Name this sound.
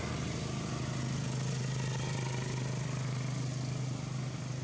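engine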